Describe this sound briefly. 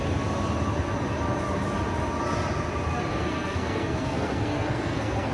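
Escalator running with a steady mechanical rumble, mixed with the indistinct chatter of people around it.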